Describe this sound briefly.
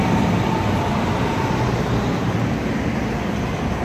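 City street traffic.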